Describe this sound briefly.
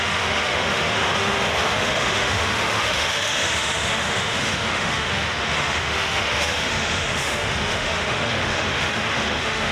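Double-stack container well cars of a long freight train rolling past at speed: a steady, loud rush of steel wheels on rail.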